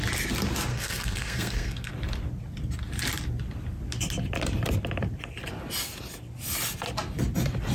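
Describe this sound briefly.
Unboxing handling noise.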